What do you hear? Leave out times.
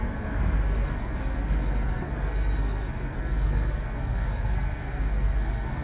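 Diesel engines of Class 43 HST power cars running as the train passes through the station.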